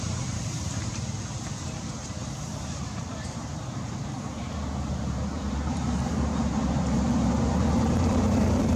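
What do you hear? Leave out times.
Steady low rumble of motor-vehicle engines, swelling and easing several times, with faint voices under it.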